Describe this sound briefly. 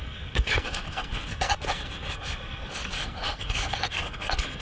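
Steady wind and water hiss.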